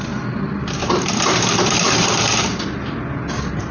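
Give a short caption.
Sewing machine stitching the fabric in three runs of fast needle strokes.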